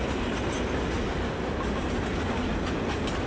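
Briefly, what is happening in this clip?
Double-stack container well cars of a freight train rolling past at speed: steady wheel-on-rail noise with repeated clicks.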